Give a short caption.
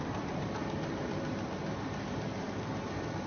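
Snack-food extrusion line running: a steady machine hum of motors and conveyors under dense mechanical noise.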